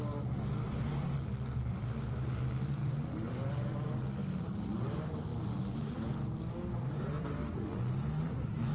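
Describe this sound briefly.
Engines of several compact demolition derby cars revving hard at once, their pitches repeatedly climbing and dropping over one another above a steady rumble.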